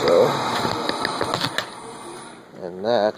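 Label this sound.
metal parts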